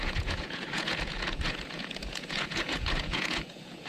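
Clear plastic zip-top bag crinkling and rustling in irregular crackles as it is squeezed and kneaded by hand to mix raw eggs, peppers, onions and cheese inside. The crackling stops a little before the end.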